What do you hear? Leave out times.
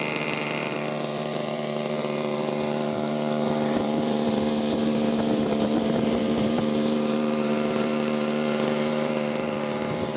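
O.S. 65AX two-stroke glow engine of a large RC model warplane idling steadily, turning its propeller at a constant low speed.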